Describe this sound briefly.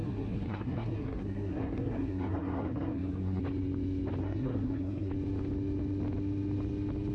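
2010 Kawasaki Z750's inline-four engine running through an Akrapovic exhaust with the dB killer removed, cruising.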